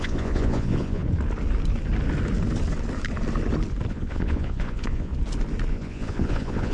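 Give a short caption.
Canyon Spectral 29 mountain bike riding down a dirt forest trail: tyres rolling and crackling over dirt and dry leaves, with frequent small clicks and rattles from the bike, over a steady low rumble.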